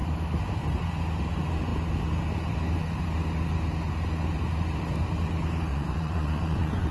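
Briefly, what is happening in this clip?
The engine driving a Foley Belsaw circular sawmill runs steadily at constant speed, with no log being cut.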